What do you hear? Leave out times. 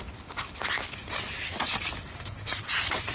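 Paper pages of a small notebook being turned by hand.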